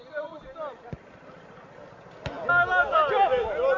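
Men's voices shouting during an outdoor football match, faint at first and loud from just under three seconds in, with a single sharp knock shortly before the shouting rises.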